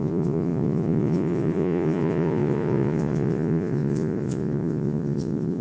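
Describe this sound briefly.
Blizzard wind rushing steadily.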